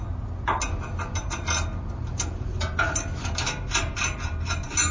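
Metal clicks, clinks and light scraping as a small bolted steel bracket is fitted and adjusted by hand on the exhaust pipe under a van. Sharp clicks come irregularly every fraction of a second, some with a short metallic ring.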